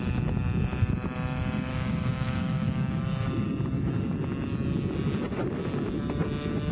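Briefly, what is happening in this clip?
Converted Homelite 30cc two-stroke gasoline engine on a giant-scale RC plane buzzing at high throttle as the plane takes off and climbs away.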